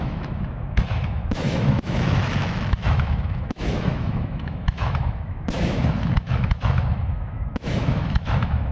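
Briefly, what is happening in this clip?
Aerial fireworks display: shells bursting one after another in rapid, irregular succession.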